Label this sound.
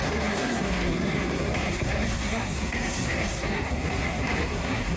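freight train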